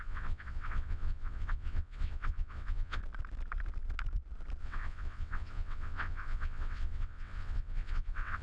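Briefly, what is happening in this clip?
Mountain bike descending a rough dirt singletrack at speed. Wind buffets the microphone with a constant low rumble, over a steady run of clicks and rattles from the bike and tyres on the trail.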